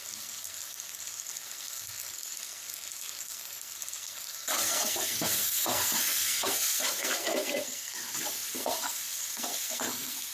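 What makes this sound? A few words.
frying pan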